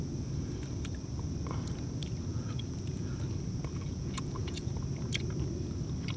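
A person quietly chewing a bite of pan-fried battered crappie, with a few light clicks of a plastic fork against the camp pan scattered through.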